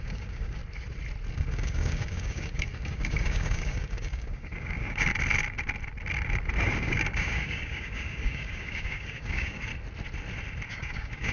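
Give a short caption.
Strong wind buffeting the microphone of a board-mounted action camera, rumbling in gusts.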